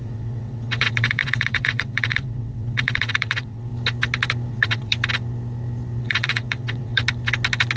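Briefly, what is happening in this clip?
Typing on a smartphone's on-screen keyboard: bursts of rapid key clicks with short pauses between words and phrases, over a steady low hum.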